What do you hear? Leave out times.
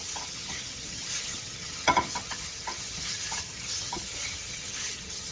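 Minced chicken, onion and capsicum sizzling in a stainless steel pan while a wooden spatula stirs and scrapes it. The steady frying hiss runs under repeated short scrapes.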